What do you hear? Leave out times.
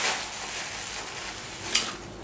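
Close-up chewing and wet mouth sounds of eating, with many small clicks throughout.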